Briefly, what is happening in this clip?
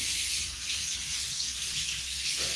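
Steady rain falling, an even soft hiss.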